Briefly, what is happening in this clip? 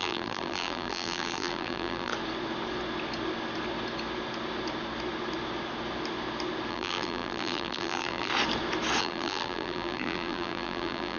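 Chopsticks stirring and scraping through a ceramic bowl of rice and egg topped with tempura bits.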